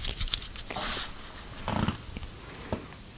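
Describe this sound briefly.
Fingertips tapping and scratching on a microphone's grille.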